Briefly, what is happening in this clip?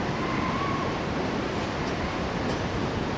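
Steady rushing roar of whitewater rapids in the Bhote Koshi gorge below.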